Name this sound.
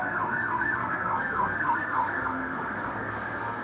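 siren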